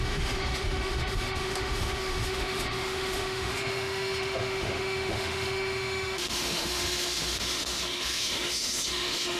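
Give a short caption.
Vacuum cleaner running steadily, sucking up old, wet blasting media from a sandblast cabinet.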